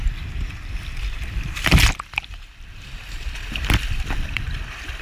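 K1 racing kayak paddled through rough river water: continuous rushing and sloshing water with a low rumble, broken by two loud splashes, about one and a half seconds in and again about three and a half seconds in, as water breaks over the bow.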